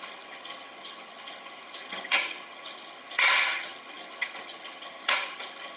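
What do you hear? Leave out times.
Logs burning in a fireplace, crackling with faint ticks and about eight sharp pops scattered unevenly through.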